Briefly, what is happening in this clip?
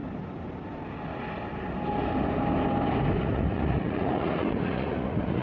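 Jet noise from an Airbus A350-900's Rolls-Royce Trent XWB turbofans at takeoff power as the airliner climbs out after takeoff.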